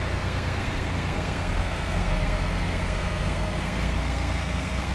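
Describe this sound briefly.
Farm tractor's engine running steadily at low revs.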